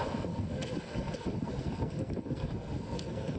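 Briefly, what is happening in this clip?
Motorized outrigger boat (bangka) running steadily underway on choppy sea, its engine noise mixed with wind and water rushing along the hull.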